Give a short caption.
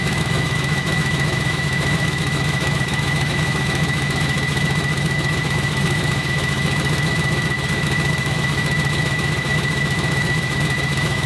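Twin-turbo Fox-body Mustang engine running on its first start after the build.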